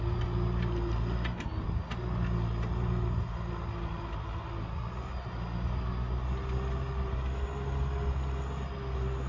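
Kubota M6040 tractor's four-cylinder diesel engine running steadily under load as it pulls a plow through the soil, with a few sharp clicks about one and a half seconds in.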